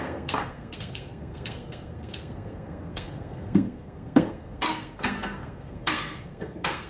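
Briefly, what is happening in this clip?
A white cane tapping and knocking against the floor, furniture and a pinball machine.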